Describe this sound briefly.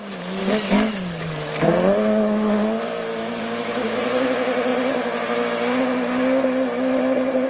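Rally car engine driven hard on a gravel stage.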